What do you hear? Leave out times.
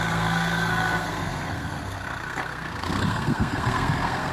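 Kubota tractor's diesel engine working under load as its front dozer blade pushes soil, the engine note rising and easing off several times.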